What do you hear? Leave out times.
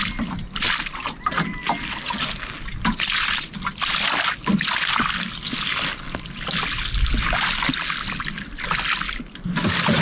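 Water poured from a plastic jerrycan splashing and trickling over a wet rug being washed by hand.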